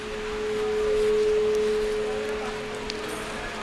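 A single steady tone, swelling in the middle and fading out near the end, over a fainter, lower steady hum.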